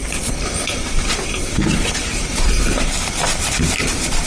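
Close-miked chewing of food, with scattered short wet mouth clicks and smacks. Near the end, a paper napkin rustles as it is pressed to the mouth.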